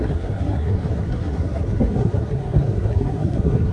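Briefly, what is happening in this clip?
Small boat's outboard motor running slowly as the boat moves out to the shrimp nets, a steady low rumble.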